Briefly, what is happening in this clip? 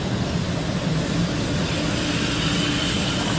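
500 series Hello Kitty Shinkansen running past along the platform at moderate speed: a steady, loud rumble of its motors and wheels.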